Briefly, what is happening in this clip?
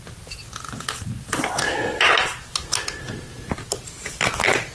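Hand-tool work on an Amal Mk 2 carburettor's float-bowl screws.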